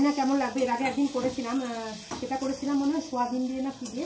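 Food sizzling in a steel pan as it is stirred with a spatula, with a woman's voice over it as the louder sound.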